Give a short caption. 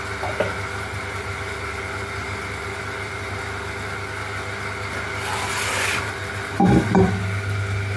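A metal frying pan knocks against the stove a few times.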